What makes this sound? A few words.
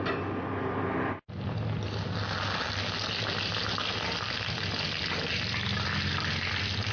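frying food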